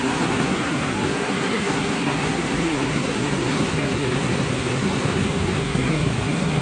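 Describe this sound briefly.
A river in flood after heavy rain, its muddy, swollen water rushing and churning over rocks in a steady, loud wash of noise.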